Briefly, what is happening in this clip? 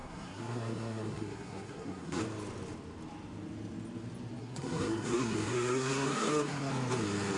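Chevy LUV race truck's engine heard from inside the stripped cab at racing speed.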